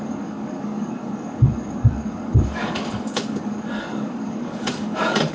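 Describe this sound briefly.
Two soft low thumps.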